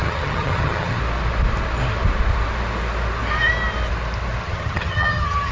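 A cat meowing twice, two short high calls falling in pitch about three and a half and five seconds in, over a steady low hum, with a couple of soft knocks earlier on.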